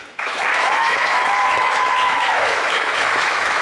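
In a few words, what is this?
applause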